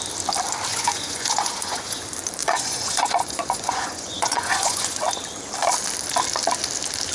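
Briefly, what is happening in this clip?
Spelt patty frying in hot oil in a small pan: a steady sizzle dotted with irregular sharp pops and crackles of spitting fat.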